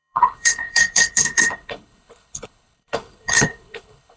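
A paintbrush tapped against a hard rinse-water container: five quick clinks about a quarter second apart, each with a short ringing tone, then a couple of faint ticks and one more clink a couple of seconds later.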